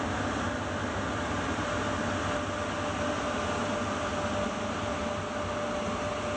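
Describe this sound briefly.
Sr1 electric locomotive hauling a heavy paper freight train away from the station at low speed: a steady electric hum and rumble with a held whine-like tone through most of it, as the locomotive and the first wagons roll past.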